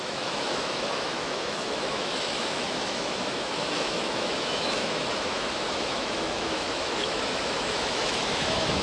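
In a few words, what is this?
ocean waves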